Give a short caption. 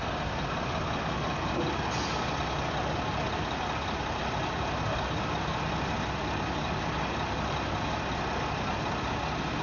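Busy city street traffic: trucks, buses and cars running in steady traffic.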